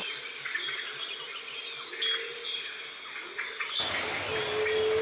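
Rainforest ambience: steady insect buzzing with scattered bird calls, including a short held note about four and a half seconds in. The background changes abruptly about three and a half seconds in.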